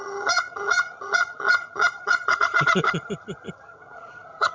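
Goose honks: a quick series of short honks on one pitch that speeds up, falls quiet for about a second and a half, then starts again as a fast run near the end.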